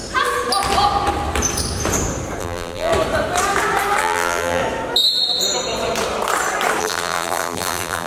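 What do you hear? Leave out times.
A basketball being dribbled on a hardwood gym floor during play, with voices of players and spectators calling out, echoing in a large gym.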